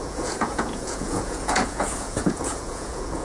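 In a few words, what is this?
handling noise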